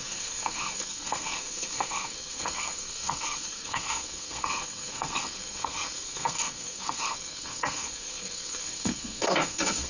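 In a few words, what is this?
frying pan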